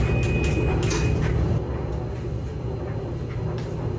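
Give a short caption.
Top-loading washing machine starting a cycle: a click from the control panel.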